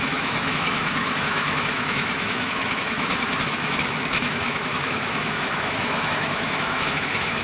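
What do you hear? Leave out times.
HO-scale model train running on the layout track, heard from on board.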